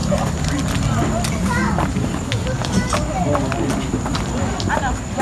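Outdoor garden ambience: faint voices talking at a distance, with scattered light clicks and footsteps over a low steady rumble.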